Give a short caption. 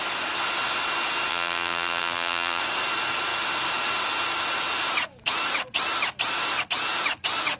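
Milwaukee M18 cordless drill boring a rivet hole through aluminum angle and a solar panel's aluminum frame.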